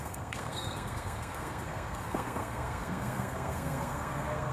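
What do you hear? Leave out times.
Steady background traffic noise.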